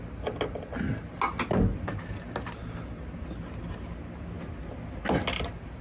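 Metal clicks and knocks as the pin of a VW Beetle's door check strap is worked up and out of the strap: a few light ticks, two sharp knocks about one and a half seconds in, and another sharp click near the end.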